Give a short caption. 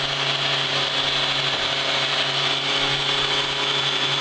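A ProCraft PD-2300 benchtop thickness planer running loud. It starts with a high motor whine while running free.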